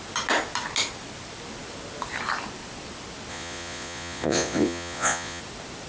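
Metal spoon clinking against a glass bowl and a wire mesh sieve while flour is spooned in for sifting: a few light clicks about half a second in, then a louder clatter of metal on metal about four and a half seconds in as the sieve is handled over the steel bowl.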